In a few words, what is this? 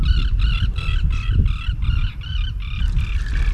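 goose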